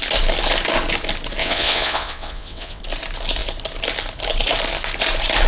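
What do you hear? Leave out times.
Foil trading-card pack wrappers crinkling and tearing as they are ripped open by hand, in repeated irregular bursts.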